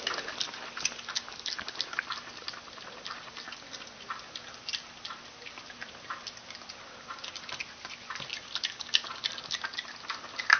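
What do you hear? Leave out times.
Miniature Pinscher chewing and gnawing raw chicken.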